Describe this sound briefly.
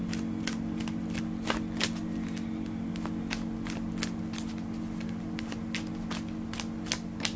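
A deck of tarot cards being shuffled by hand.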